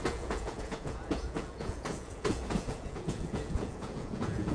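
Passenger train coach rolling along, its wheels clattering over the rail joints in irregular clicks and clunks over a steady low rumble, heard from the coach's open side.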